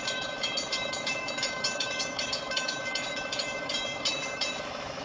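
Railroad crossing signal bell ringing in rapid, even strikes, about four or five a second, then stopping suddenly near the end.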